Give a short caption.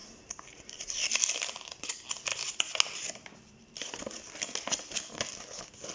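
Crinkling and tearing of toy packaging handled up close: a small LOL Surprise packet and its folded paper insert being opened by hand.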